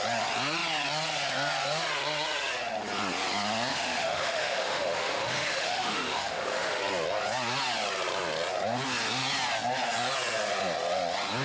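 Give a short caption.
Chainsaw revving up and down again and again.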